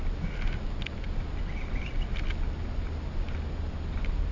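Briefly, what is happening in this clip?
Water sloshing against a plastic kayak hull.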